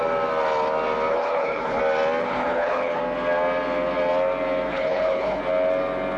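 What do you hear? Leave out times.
Outboard motors of racing powerboats running at high speed as the boats pass close by, a steady engine note made of several tones.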